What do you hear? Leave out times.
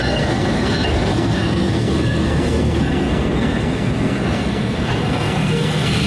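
Diesel-electric locomotive idling at a standstill: a steady loud engine rumble with an even low hum and a thin high whine, and no wheel noise.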